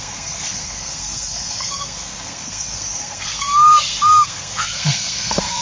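Infant long-tailed macaque giving short, high coo calls, the cries of a baby wanting its mother: two faint ones early, then two louder ones about three and a half seconds in.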